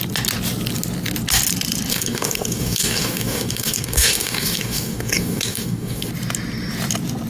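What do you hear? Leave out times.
Flathead screwdriver prying and scraping at a shock collar's plastic housing and circuit board: scattered sharp clicks, cracks and scrapes.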